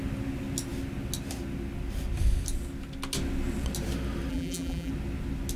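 Several faint, scattered computer mouse clicks over a faint steady hum of room tone.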